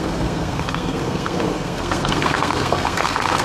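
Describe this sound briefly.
Car driving, heard from inside: a steady rush of road and wind noise.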